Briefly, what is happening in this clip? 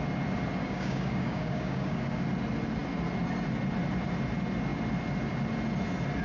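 Kintetsu 20000 series 'Raku' electric train standing at the platform.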